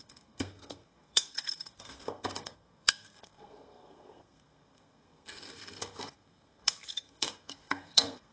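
Stained glass being worked with a glass cutter and running pliers: scattered sharp clinks and taps of glass and tools on the work board, a brief scratchy score of the cutter wheel across the glass a little past the middle, then a quick run of sharp snaps and clicks as the scored glass breaks.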